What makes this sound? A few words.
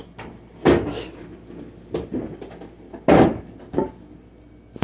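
household objects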